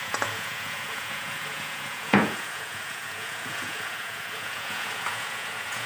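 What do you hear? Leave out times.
Chicken adobo frying in oil in a pan, its sauce cooked down, giving a steady sizzle. A few sharp knocks of a spatula against the pan break in.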